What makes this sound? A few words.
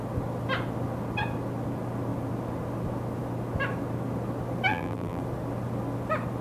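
parrot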